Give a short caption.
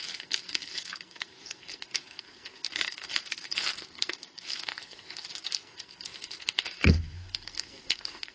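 Plastic bacon packaging crinkling and crackling as it is handled and opened: a dense run of sharp crackles.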